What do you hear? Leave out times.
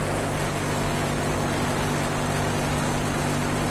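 Motorcycle engine running steadily at cruising speed, heard from the rider's seat.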